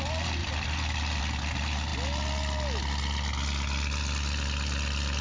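Supercharged 6.2-litre LT5 V8 of a C7 Corvette ZR1 at a steady high idle just after a cold start.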